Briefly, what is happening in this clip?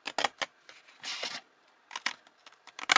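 Scissors cutting stiff brown paper.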